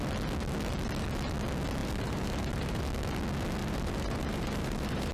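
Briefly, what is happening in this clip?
Murray Kilowatt go-kart's engine running at a steady cruise while driving, with wind buffeting the helmet camera's microphone.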